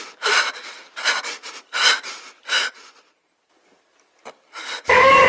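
A woman's ragged, heavy breathing and gasps, about six breaths in three seconds, then a short pause. About a second before the end a man's loud, nasal, held "eeeeh" screech, the "most annoying sound in the world", starts abruptly and holds at a steady pitch.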